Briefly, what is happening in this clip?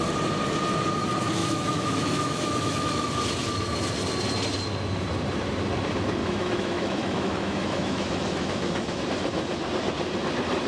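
Freight train approaching and passing, led by a Union Pacific GE AC6000CW diesel-electric locomotive.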